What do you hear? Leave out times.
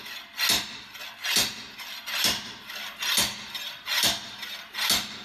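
Slide hammer bolted to a car's rear wheel hub.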